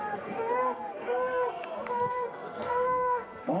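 Several men shouting and yelling, with drawn-out calls overlapping one another.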